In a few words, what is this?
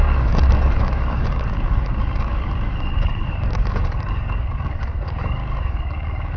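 motorcycle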